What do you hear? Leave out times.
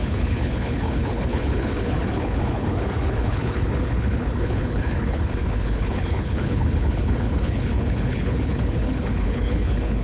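Loaded freight tank cars rolling past close by: a loud, steady rumble and rattle of steel wheels on rail, with thin steady high tones ringing above it.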